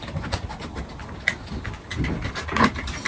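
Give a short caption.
Stanley one-handed bar clamps being set on a worktable and tightened by squeezing their trigger handles: faint, scattered clicks and knocks of plastic and metal.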